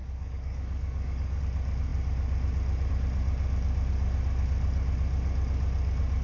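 Cessna 152's four-cylinder Lycoming piston engine idling, heard inside the cockpit as a steady low drone, getting a little louder over the first couple of seconds.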